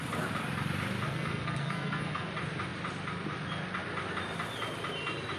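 A machine running steadily, with a low hum and a rapid, even ticking.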